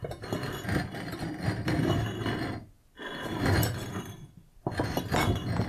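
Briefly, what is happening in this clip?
Foley stone scraping.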